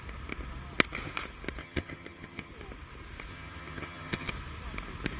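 Distant fireworks popping and banging at irregular intervals, the loudest bang about half a second in, over a low rumble of wind on the microphone.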